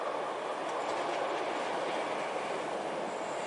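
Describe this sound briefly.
Passenger train's diesel locomotive giving a short horn toot.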